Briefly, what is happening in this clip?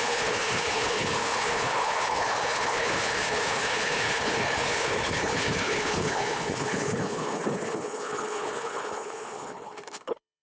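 Intermodal container freight train passing at speed.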